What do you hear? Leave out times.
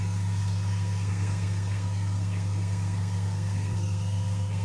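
Steady low electric hum, like a small mains-powered motor running in a bathroom, over a faint hiss of water in a bathtub.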